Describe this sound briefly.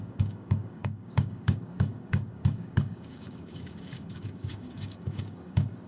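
Stone pestle on a volcanic-stone mortar (ulekan and cobek) pounding and grinding a spice paste.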